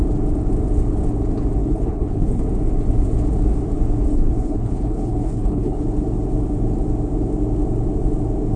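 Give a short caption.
Suzuki Every Wagon kei van on the move.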